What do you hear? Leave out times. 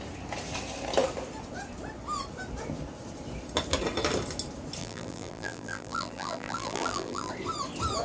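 A litter of four-and-a-half-week-old Belgian Malinois puppies whining and yipping as they play.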